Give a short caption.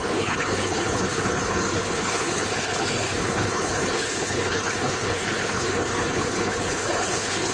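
Bandsaw running and cutting through a chunk of ash burl: an even cutting noise over a steady low motor hum.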